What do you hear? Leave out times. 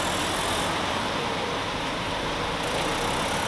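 1996 Nova Bus RTS-06 transit bus with a Detroit Diesel Series 50 engine accelerating.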